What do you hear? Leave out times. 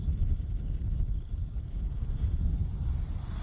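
Wind buffeting the microphone with a constant, gusty low rumble.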